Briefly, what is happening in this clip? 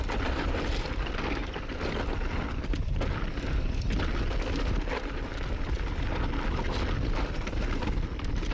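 Wind buffeting the camera microphone over the rumble of a Yeti mountain bike's tyres on dirt and rock singletrack at speed, with frequent knocks and rattles as the bike hits rocks.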